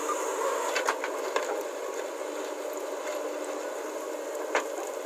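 Diesel engines of a backhoe loader and tractor running steadily, with a few short sharp knocks, one at about half a second in and another near the end.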